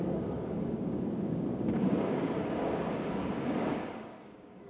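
Loud rushing hiss of car-wash water spray on the car. It gets louder and brighter about two seconds in, then dies away just after four seconds.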